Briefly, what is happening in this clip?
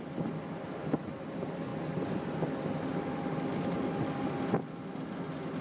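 1928 Graham Brothers screenside delivery truck driving, heard from inside its open cab: the engine and drivetrain run with a steady hum, with wind noise and occasional light knocks and rattles.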